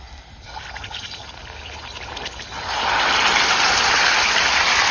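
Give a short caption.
Whole duck searing in hot fat in a wok on a wood stove.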